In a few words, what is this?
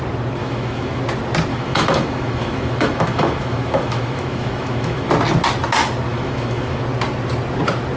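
clicks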